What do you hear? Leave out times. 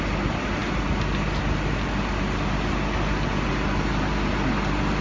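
Large crane's diesel engine running at a steady speed, a constant low drone, mixed with road traffic noise.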